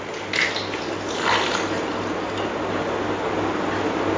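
Water trickling from a squeeze bottle into the Thermomix's stainless-steel mixing bowl, poured slowly to weigh out 40 grams, with small splashes about half a second and one and a half seconds in.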